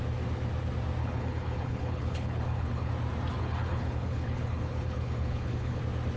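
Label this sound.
flaring tool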